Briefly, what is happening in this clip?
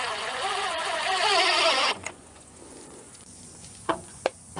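Power drill driving a long timber screw into a beam.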